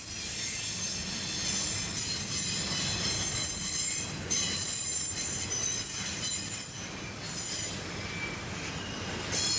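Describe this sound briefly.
CSX double-stack intermodal freight train rolling past at close range, its wheels squealing in several high, shifting metallic tones over a steady low rumble.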